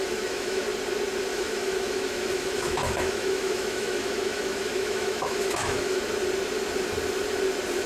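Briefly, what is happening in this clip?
A steady mechanical hum.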